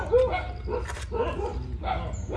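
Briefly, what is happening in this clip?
A dog yipping and whining in short repeated bursts, over a steady low hum.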